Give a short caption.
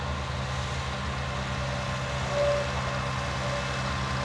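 Farmall Cub tractor's small four-cylinder engine running steadily under load as it pulls a plow, growing louder as it comes closer.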